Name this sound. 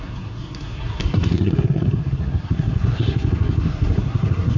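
scooter engine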